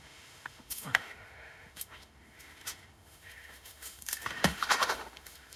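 Handling noises from a pump sprayer and its wand being carried to a palm: scattered clicks and knocks, then a louder burst of rustling as the wand goes in among the stiff palm fronds near the end.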